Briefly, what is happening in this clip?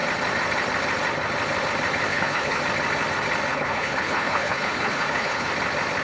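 Steady engine and road noise from a vehicle being driven.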